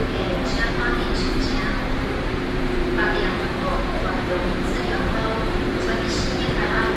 Taipei Main Station, Taiwan - walking in the station
in the station platform, The train travels, walking in the station
Zhongzheng District, Taipei City, Taiwan